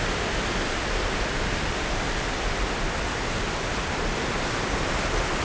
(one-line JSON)
{"title": "Taitung City, Taiwan - Sound of the waves", "date": "2014-01-15 16:09:00", "description": "At the beach, Sound of the waves, Zoom H6 M/S, Rode NT4", "latitude": "22.74", "longitude": "121.15", "timezone": "Asia/Taipei"}